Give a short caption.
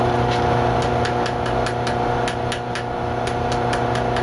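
Induction heater humming steadily.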